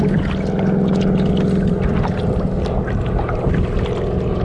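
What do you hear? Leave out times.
Canoe moving across a lake: water lapping and splashing at the hull, with many small irregular splashes, over a steady low hum.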